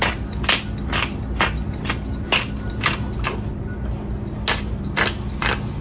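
Hand-twisted pepper grinder cracking peppercorns: a crunching click about twice a second, pausing for about a second near the middle.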